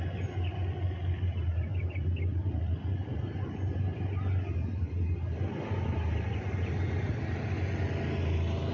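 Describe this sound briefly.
A Honda Beat scooter's small single-cylinder engine riding past.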